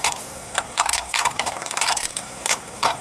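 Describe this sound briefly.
Flush side cutters snipping the excess component leads off a tape deck's circuit board after soldering.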